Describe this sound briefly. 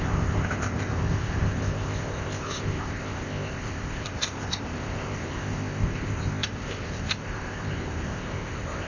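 Steady road-traffic noise, a low, even rumble.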